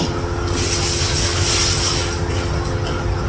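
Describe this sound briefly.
Close-up eating sounds: chicken satay in peanut sauce bitten off bamboo skewers and chewed, with wet mouth sounds and scattered small clicks, over a steady low hum.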